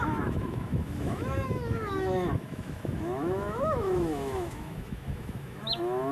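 Repeated drawn-out animal calls, each rising and then falling in pitch, about every two seconds, four in all.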